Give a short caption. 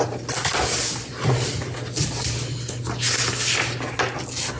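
Paper rustling and soft clicks as a picture book is handled and its pages are turned, over a steady low hum.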